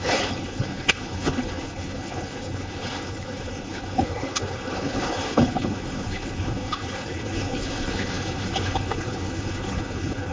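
Steady background noise with a low hum, broken every second or two by light clicks and knocks of plastic juice cups and lids being handled.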